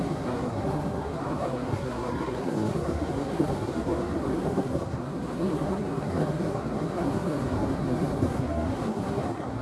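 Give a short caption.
Union Pacific grain train passing at speed.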